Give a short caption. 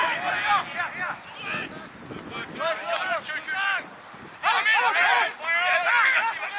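Raised voices shouting and calling in bursts across a football ground, too indistinct to make out words, with some wind noise on the microphone.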